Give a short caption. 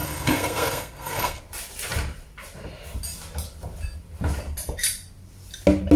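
A knife cutting into plastic wrap and packing tape on a cardboard appliance box.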